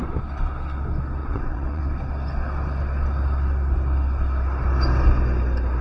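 Steady low rumble of road traffic on the highway bridge, swelling a little about five seconds in as a vehicle goes by.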